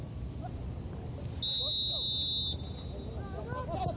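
A referee's whistle blown once: a single steady, shrill blast of about a second, starting a little after one and a half seconds in, over faint field ambience.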